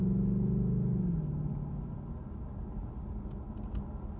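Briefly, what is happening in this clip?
Car engine and road noise heard from inside the cabin, a low hum rising slowly in pitch as the car accelerates.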